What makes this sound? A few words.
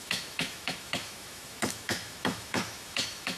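knife on wood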